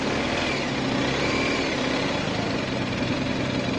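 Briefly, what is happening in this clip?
BMW GS Adventure motorcycle engine running at a steady cruising pace, with wind rush over the microphone behind the windscreen.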